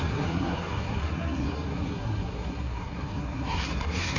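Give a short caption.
Street traffic: motorcycle and bus engines running and passing with a steady low rumble.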